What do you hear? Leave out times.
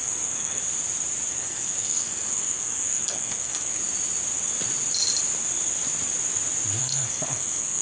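Steady high-pitched drone of insects in the riverbank vegetation, with a few faint clicks and rustles.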